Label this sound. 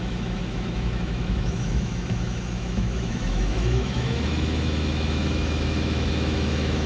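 telehandler engine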